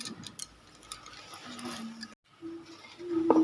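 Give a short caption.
Mostly near silence.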